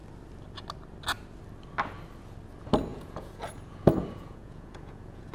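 Screwdriver and steel parts being handled while the action screws are taken out of a Mosin-Nagant's trigger guard: a handful of small, irregular clicks and knocks of metal, the strongest about two, three and four seconds in.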